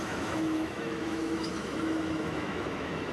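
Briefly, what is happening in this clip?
Amtrak Superliner bilevel passenger cars rolling past on the rails, the wheels giving a squeal that comes and goes.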